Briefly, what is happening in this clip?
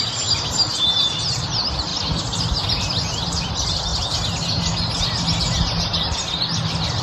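A flock of small finches calling all around, with many short, high, overlapping chirps and twitters and a few thin held whistles. The recordist takes them for yellow finches (American goldfinches). A faint low rumble runs underneath.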